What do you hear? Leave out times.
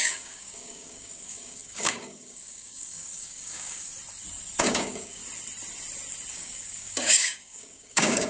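Metal spatula clinking and scraping against a flat iron griddle (tawa) as parathas are lifted and turned, in irregular sharp knocks over a faint steady hiss.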